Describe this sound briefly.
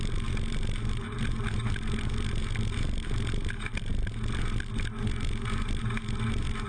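Beach cruiser bicycle rattling and rumbling loudly over cobblestones, the jolts shaking the handlebar-mounted camera.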